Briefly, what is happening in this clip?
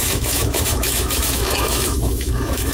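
Bread knife sawing through a soft sub roll.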